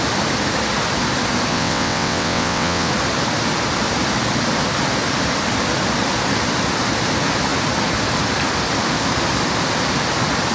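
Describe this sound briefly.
A stream running, heard as a steady, even hiss of water with no changes.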